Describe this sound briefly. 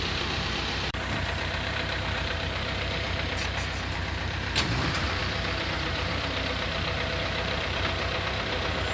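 A vehicle engine running steadily.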